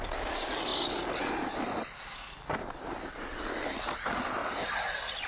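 Rlaarlo Omni-Terminator mini 1:10 RC monster truck driving over rough, loose dirt, its tyres churning dirt and gravel, with a few sharp knocks as it bounces over the ground.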